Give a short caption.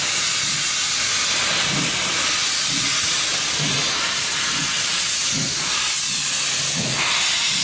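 C17 class steam locomotive pulling away: a loud, steady hiss of steam.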